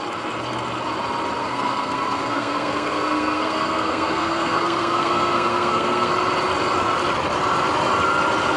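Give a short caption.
Sur-Ron X electric dirt bike under way.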